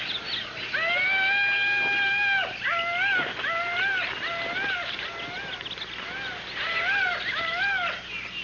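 An animal calling: one long held cry, then a run of short rising-and-falling calls, about two a second.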